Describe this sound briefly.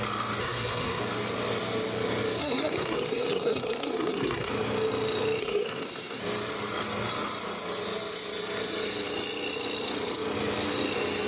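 Wood lathe running with a steady motor hum while a hand-held turning tool cuts a spinning arbutus blank. The tool's shearing hiss swells and fades as it is drawn back and forth along the wood.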